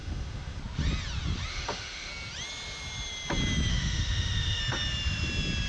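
Cordless drill motor whining as it drives a screw into a board: the pitch wavers as the trigger is feathered, steps up to full speed about two and a half seconds in, then falls slowly under load. A few sharp clicks sound over it.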